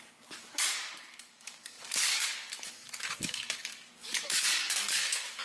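Plastic-bodied Lancer Tactical M4A1 airsoft rifle being smashed to pieces: a series of loud, sharp cracking impacts a second or so apart, the last two close together.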